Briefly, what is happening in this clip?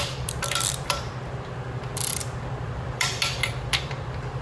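Torque wrench ratcheting as the main bearing cap bolts on a Ford 351 Windsor block are torqued down.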